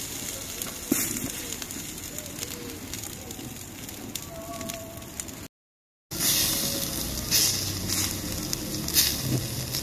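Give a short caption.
Minced-meat koobideh kebabs on flat metal skewers sizzling over hot charcoal, with scattered crackles and pops from the coals.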